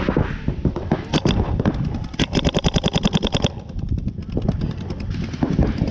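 Paintball marker firing rapid strings of shots, about ten a second, with the longest and loudest burst of more than a dozen shots in the middle and shorter scattered shots around it.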